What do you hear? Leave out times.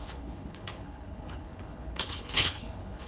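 Plastic packaging bags rustling and crinkling as they are opened and handled with gloved hands, with a few sharp knocks scattered through.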